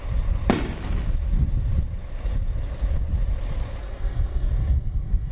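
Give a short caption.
Aerial firework shells bursting.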